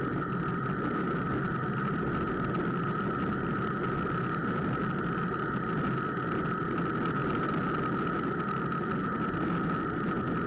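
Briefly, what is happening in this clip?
Bicycle disc brake dragging under partial braking on a steep descent: a steady high squeal over the rushing of semi-metallic Alligator pads on the rotor, amplified by vibration carried into the camera mount. The uploader puts the squeal down to the Centerlock rotor mounting, typical of that system.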